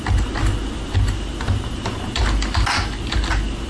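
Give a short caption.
Typing on a computer keyboard.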